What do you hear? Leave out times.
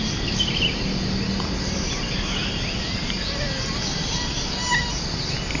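Rural outdoor ambience.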